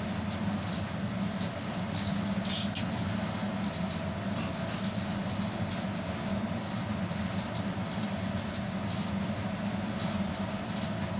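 Steady mechanical drone with a low hum, and a brief rustle or click about two and a half seconds in.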